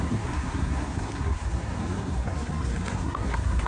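Heavy rain falling steadily, with scattered drops ticking on things close by and a low rumble underneath.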